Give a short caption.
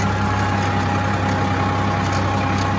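Farmtrac 60 Super Max tractor's diesel engine running steadily at a constant speed, with a faint steady whine above the engine note.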